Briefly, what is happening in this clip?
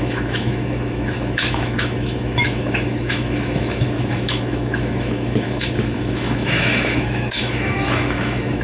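Close-up eating sounds: chewing and lip smacks.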